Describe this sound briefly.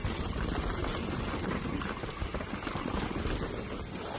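Mountain bike descending a dirt singletrack: knobby tyres rolling over dirt and roots under a steady rushing noise.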